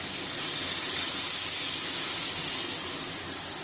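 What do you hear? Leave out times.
Ginger-garlic-onion paste and ground spices sizzling in hot oil in a kadai.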